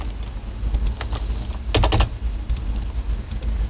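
Scattered computer keyboard keystrokes, a few single clicks with a short cluster about two seconds in, over a low steady hum.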